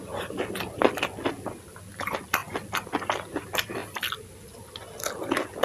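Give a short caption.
Close-up crunching and chewing of dahi puri: crisp fried puri shells cracking between the teeth, mixed with wet chewing of the yogurt filling. Dense, irregular crackles run throughout, with a few sharper, louder crunches.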